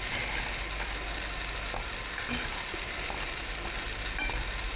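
Jalebi frying in hot oil: a steady sizzle, with a few light clicks of a metal spoon against the pan as they are lifted out, the clearest about four seconds in.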